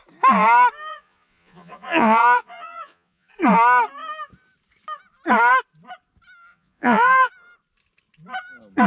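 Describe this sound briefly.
Loud Canada goose honks.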